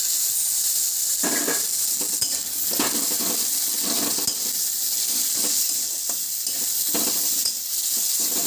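Sliced tomatoes and fried onions, chillies and garlic sizzling in hot oil in a kadai, with a steady high hiss. A steel spatula scrapes and stirs through them about every second or so.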